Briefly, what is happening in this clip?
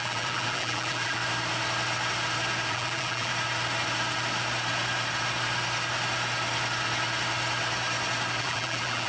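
Metal lathe running steadily, with a constant hum and whine.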